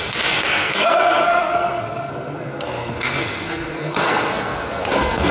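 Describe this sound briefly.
Badminton rackets striking a shuttlecock during a doubles rally.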